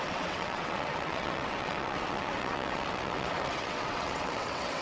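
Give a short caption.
Steady road noise of a moving car heard from inside the cabin.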